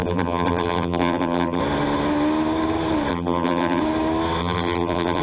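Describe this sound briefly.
Autocross race car engine running hard, its revs climbing and falling repeatedly through gear changes and corners.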